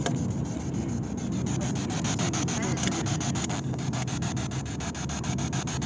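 Spirit box sweeping through radio stations: a fast, even chopping of static, about eight clicks a second. The camera rubbing against clothing adds a rough scraping underneath.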